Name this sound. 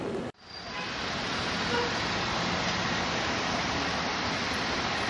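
traffic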